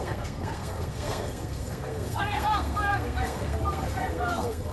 paris, versailles, market
vendors calling on busy market place in the morning time
international cityscapes - topographic field recordings and social ambiences
12 December 2009